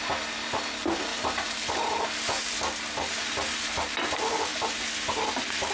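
A metal spoon pouring dosa batter onto a hot pan and spreading it round, with two sharp clicks of the spoon against the pan, about a second in and again about four seconds in. A steady low hum and short repeated calls sound in the background.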